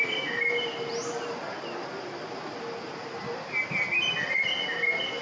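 A bird sings two short phrases of clear chirping notes, one at the start and another about four seconds later, over a faint steady hum.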